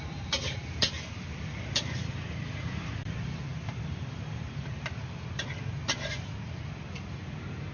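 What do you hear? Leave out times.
Metal spatula scraping and clinking against a steel wok as stir-fried noodles are tossed and scooped out, with frying sizzle over a steady low rumble.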